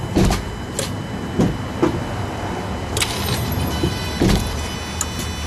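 Two loud dull knocks, about half a second and four and a half seconds in, with a few lighter taps and clicks between: hands handling parts in a car's engine bay.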